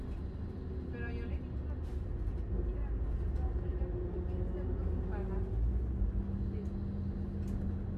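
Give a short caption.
2002 New Flyer D40LF diesel city bus heard from inside while driving: a deep steady drone with whining tones that slide in pitch as the bus speeds up and slows.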